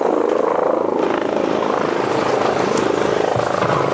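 Steady beating of a helicopter's rotor, a rapid even chop with no change in level.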